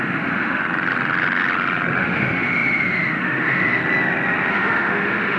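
Steady drone of a biplane bomber's engine, with a faint whistle gliding slowly down in pitch through the middle: a bomb falling toward the battleship. A louder rush begins right at the end.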